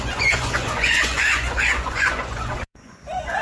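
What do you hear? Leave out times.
A large flock of native desi chickens clucking and calling, with roosters crowing among them.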